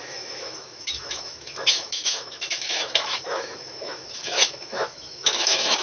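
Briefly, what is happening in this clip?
Wet cockle and clam shells clattering and clicking against each other as tongs stir them in a basin of water.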